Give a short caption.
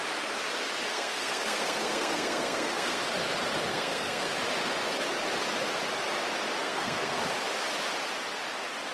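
Small waves breaking and washing up a sandy beach: a steady hiss of surf.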